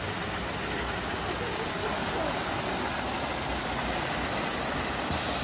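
Waterfall rushing steadily: an even roar of falling water with no breaks.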